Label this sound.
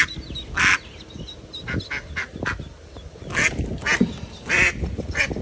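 duck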